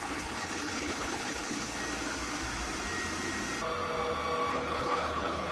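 2Nice Freebot WT10 robot vacuum running: a steady whirring hiss from its suction motor with a faint high whine. About four seconds in it cuts abruptly to an Ecovacs robot vacuum running, a lower, duller hum with several steady tones.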